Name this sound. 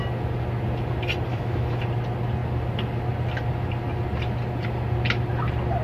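cutlery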